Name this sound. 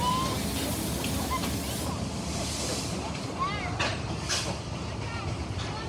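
steam engine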